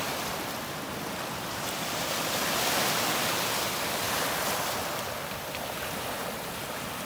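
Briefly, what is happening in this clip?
Small sea waves breaking and washing up a pebbly beach.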